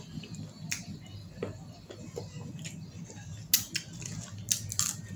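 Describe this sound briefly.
Close mouth sounds of a person eating saucy chicken wings: chewing, lip smacks and licking of fingers, heard as irregular wet clicks.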